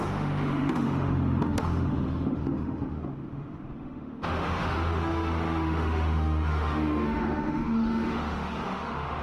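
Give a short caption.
Loud car engines accelerating and revving on a street, cut together from several short clips so the sound changes abruptly a few times.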